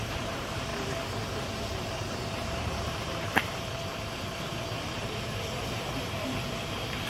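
Helium gas venting from an MRI scanner's quench pipe during a controlled quench of its superconducting magnet: a steady rushing noise as the magnet's liquid helium boils off. A single sharp click about three seconds in.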